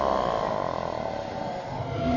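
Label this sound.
monster roar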